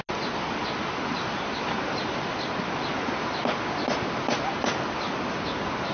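Four quick chops of a knife on a chopping board, cutting raw meat, about 0.4 s apart, a little past halfway through.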